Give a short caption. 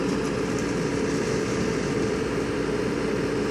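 New Holland skid steer's diesel engine running steadily under load while its hydraulic 3-foot auger drills into gravelly soil.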